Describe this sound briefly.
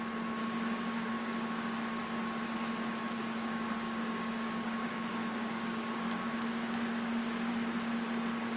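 TIG welding arc from a Lincoln Square Wave TIG 200, burning continuously as filler rod is added to build up metal: a steady buzz with a hiss over it.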